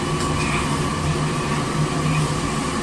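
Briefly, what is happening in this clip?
Steady mechanical hum of lab equipment, with a low tone and a fainter higher tone, and a few faint light knocks as plastic Quanti-Trays are slid onto the incubator's metal shelves.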